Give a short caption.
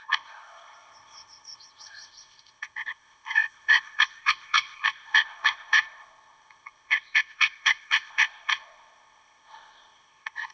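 Wild turkey calls.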